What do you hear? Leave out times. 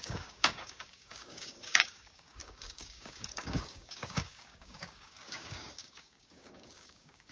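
Footsteps crunching through dry brush and grass.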